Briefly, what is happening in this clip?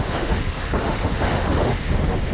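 Wind buffeting the microphone of a camera on a mountain bike running down a dirt trail, with the rumble of the tyres and a dense run of irregular rattles and knocks as the bike jolts over the rough ground.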